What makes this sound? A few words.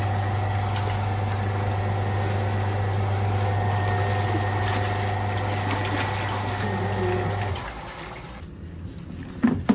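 dough mixer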